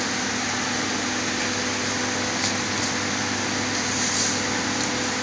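Hydraulic press brake's power pack running: a steady electric motor and pump hum with a constant tone. A few faint light ticks sound around the middle.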